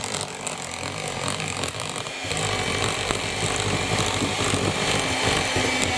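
Electric hand mixer running, its twin beaters whisking a thick cake batter in a plastic bowl.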